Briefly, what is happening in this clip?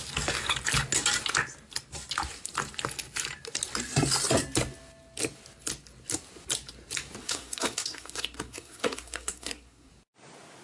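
Crunchy iceberg slime crackling and popping as hands press and knead it.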